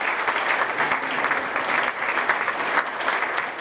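Audience applauding, many hands clapping steadily throughout.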